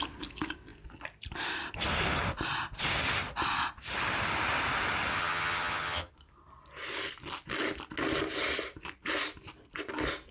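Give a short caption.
Close-miked eating of noodles in spicy broth: wet chewing with many small clicks and smacks.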